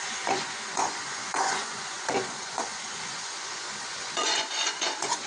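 Steel spoon stirring and scraping grated carrot in a metal pan over a steady sizzle, as the milk in the carrot halwa cooks down. Single scrapes come about every half second at first, then a quick run of louder scrapes near the end.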